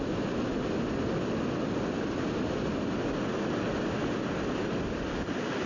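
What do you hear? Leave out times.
Heavy surf from large hurricane swells breaking and washing up a beach.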